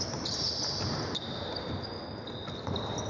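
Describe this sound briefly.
Basketball being played on a hardwood court: sneakers squeak in short, high squeals again and again, and a basketball bounces with a few thuds, over the hollow noise of a large sports hall.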